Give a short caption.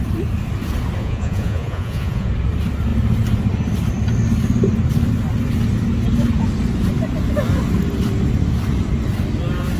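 Outdoor park ambience: a steady low rumble with faint, indistinct voices of people in the distance.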